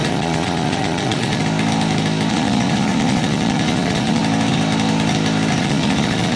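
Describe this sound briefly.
A 150cc twin-cylinder gasoline engine on a large-scale model Cessna running loudly and steadily, with its spinning propeller.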